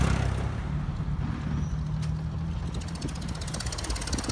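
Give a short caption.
A procession of old tractors and other vehicles driving slowly past, their engines running at low revs. There is a steady low engine hum throughout, and the sound swells several times as vehicles pass close by.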